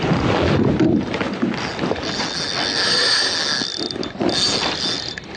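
Fishing reel being cranked in a steady retrieve, a continuous mechanical whirring of the reel's gears.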